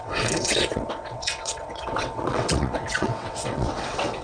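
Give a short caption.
A person chewing and biting food close to the microphone, with irregular wet mouth clicks and crackles.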